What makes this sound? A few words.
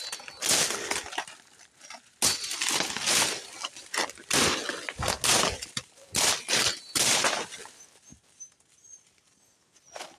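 footsteps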